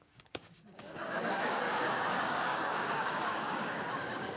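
Studio audience laughing: a couple of light knocks, then laughter swells in about a second in and holds strong.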